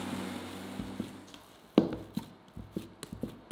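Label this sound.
motor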